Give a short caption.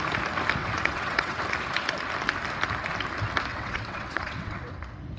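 Audience applause, with many hands clapping.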